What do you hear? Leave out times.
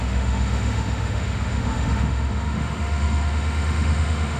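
Twin EMD WDG-4 diesel locomotives, each with a turbocharged 16-cylinder two-stroke EMD 710 engine, accelerating with a fully loaded cement goods train.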